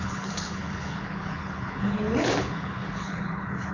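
A steady low hum, with one brief rising vocal sound about two and a half seconds in.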